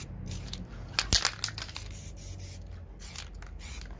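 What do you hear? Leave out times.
Aerosol spray paint can sprayed in many short hissing bursts.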